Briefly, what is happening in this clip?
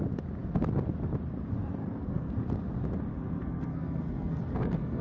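1959 Alfa Romeo Giulietta Spider's twin-cam four-cylinder engine running steadily at highway cruising speed, with road noise and wind buffeting the microphone in the open cockpit.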